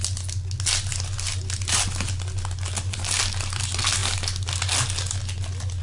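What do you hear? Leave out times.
Foil trading-card pack wrappers being torn open and crinkled by hand, with repeated sharp crackles, over a steady low hum.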